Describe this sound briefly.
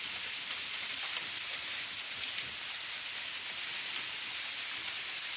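Heavy downpour: torrential rain pouring onto the street, lawns and trees in a steady, dense hiss.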